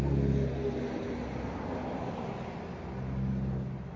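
A motor vehicle engine running, louder near the start and swelling again about three seconds in.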